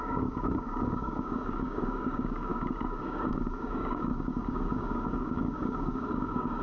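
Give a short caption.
Wheels rolling down a gravel mountain track, a steady rumble and rattle heard from a camera on the moving vehicle.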